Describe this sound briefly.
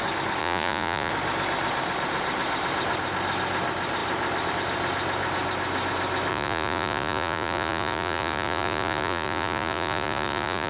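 Truck engine running steadily under power take-off, driving the hydraulic pump of a Fassi F140 knuckle-boom crane while its boom is retracted and folded.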